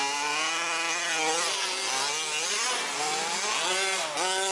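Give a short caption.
Several 1/5-scale RC racing trucks' small two-stroke petrol engines revving hard and easing off as they race, their whining pitches rising and falling in overlapping waves.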